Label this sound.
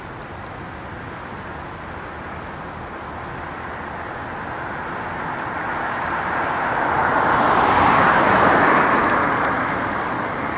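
car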